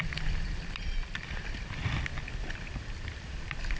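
Steady rain on a river with irregular sharp ticks of raindrops striking close to the microphone, while a hooked trout is played in.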